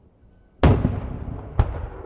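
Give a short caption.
Japanese aerial firework shells bursting.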